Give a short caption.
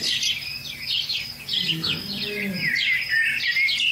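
Many small birds chirping and twittering continuously.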